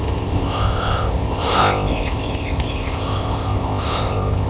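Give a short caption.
Distant diesel locomotives of an approaching freight train: a low, steady rumble with a faint hiss.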